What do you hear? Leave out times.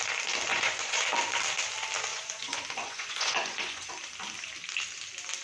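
Fresh curry leaves and crushed garlic sizzling and crackling in hot oil, stirred with a wooden spatula.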